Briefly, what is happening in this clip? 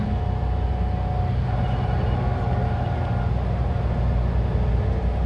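Diesel engine of a Dennis Trident double-decker bus running steadily under way.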